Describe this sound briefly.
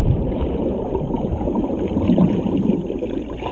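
Swimming-pool water heard underwater through an action camera's waterproof housing: a muffled churning and bubbling from a swimmer's kicking legs.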